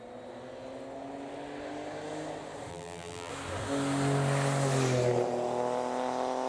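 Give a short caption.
Hillclimb racing car accelerating hard past.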